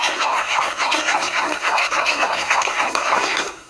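Metal spoon stirring thick mayonnaise in a ceramic ramekin: rhythmic wet scraping strokes against the bowl, stopping about three and a half seconds in.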